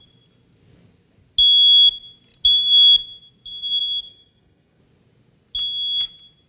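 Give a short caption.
Smoke alarm sounding its high-pitched alarm beep in the standard three-beep pattern.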